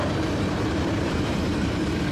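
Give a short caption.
Diesel freight train passing.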